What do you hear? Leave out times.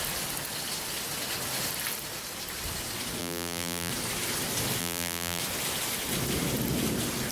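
Hailstorm: hail and rain pelting down in a dense, steady hiss, with a few low rumbles swelling up and fading.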